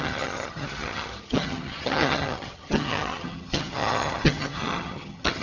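A person walking and breathing in a small enclosed space: a regular series of short scuffing steps and breaths, roughly one to two a second. A steady low hum comes in about halfway through.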